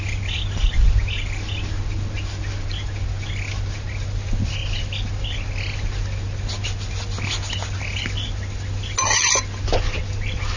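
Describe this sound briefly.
Small birds chirping on and off in the background over a faint steady hum.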